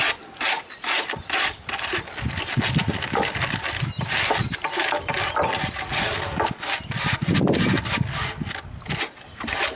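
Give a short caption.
Old Mangalore clay roof tiles being scrubbed clean by hand with a stiff stick brush, an irregular run of scraping and rubbing strokes against the terracotta.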